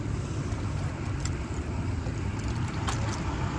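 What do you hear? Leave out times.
Steady low rumble of wind buffeting the microphone.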